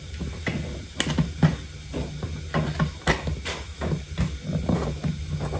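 Scissors snipping into a dried papier-mâché shell: a series of faint, irregular snips as the blades cut an opening in the stiff paper.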